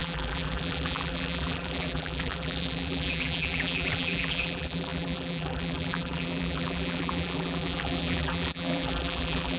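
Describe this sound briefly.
Outdoor ambience of steady road noise.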